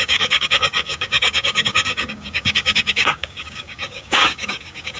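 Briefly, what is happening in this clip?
Colour pencil scribbling on paper in quick, short back-and-forth strokes while a printout is coloured in.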